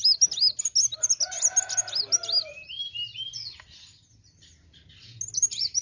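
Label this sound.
sunbird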